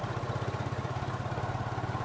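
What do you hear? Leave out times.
Motorcycle engine of a motorized tricycle running as it rides along, heard close from the sidecar; the engine note drops back and picks up again a few times with the throttle.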